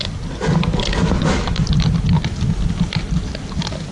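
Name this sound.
dog chewing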